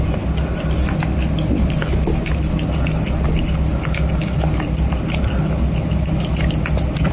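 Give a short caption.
A cat licking a lickable treat from a squeeze stick pouch held in a hand, making faint, irregular small wet clicks and smacks.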